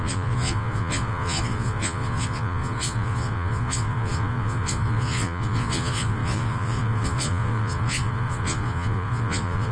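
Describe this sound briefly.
Stiff trading cards being slid and flicked one by one off the top of a stack held in gloved hands.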